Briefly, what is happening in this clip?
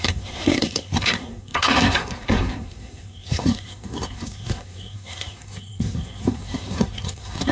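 Irregular rustling, clicks and knocks of objects and plastic being handled and moved.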